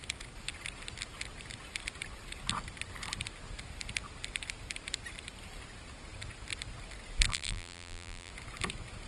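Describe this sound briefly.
Water lapping and splashing against the hull of a Hobie Pro Angler 14 kayak, with scattered small knocks and clicks.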